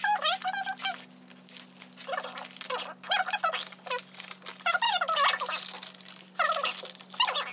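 Plastic release film on a diamond painting canvas crinkling and rustling as it is peeled back by hand, in several bouts with a short pause.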